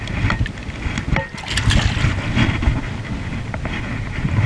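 A single sharp knock with a short ringing tone about one and a half seconds in, against the aluminium boat, over steady wind and water noise.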